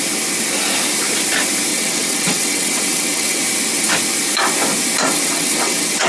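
Steady hiss of a running milling machine setup, with three sharp clicks in the last two seconds as a hand works at the vise.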